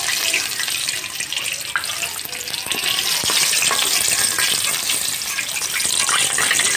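Chicken pieces deep-frying in hot oil in a wok, a steady sizzle, with a few sharp clicks of a metal spatula against the wok as the fried pieces are lifted out.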